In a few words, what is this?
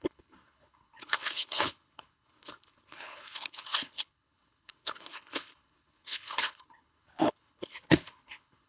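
stones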